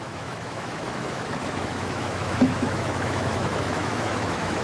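Water gushing steadily from a pump's outlet pipe and splashing into a full concrete trough, a dense rushing sound. A brief low sound stands out a little past halfway.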